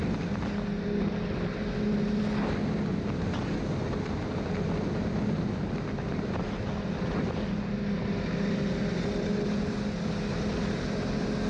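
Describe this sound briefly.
Snowmobile engine running steadily at cruising speed, heard close up from the rider's seat.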